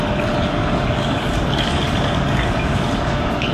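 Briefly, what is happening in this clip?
Gin poured from a bottle into a cocktail glass over a steady background hum.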